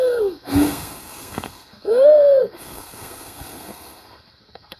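A person voicing a mock huff and puff: a breathy voiced huff that falls in pitch, a hard blow of air into the microphone, then a second voiced huff that rises and falls about two seconds in.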